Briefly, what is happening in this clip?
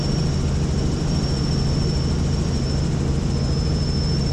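Helicopter running steadily: a low drone with a constant high whine above it, unchanging throughout.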